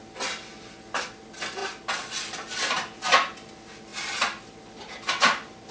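A carbon-fibre pipe guard fitted by hand against a dirt bike's exhaust pipe: light knocks, taps and scraping as hard pieces are set against each other and shifted into place. The loudest knocks come a little over three seconds in and again near the end.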